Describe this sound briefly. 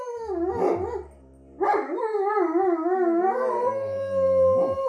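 Great Dane and Poodle howling and barking at something outside.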